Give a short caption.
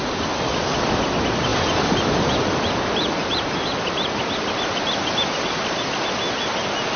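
A steady rush of falling water, from rain and a waterfall.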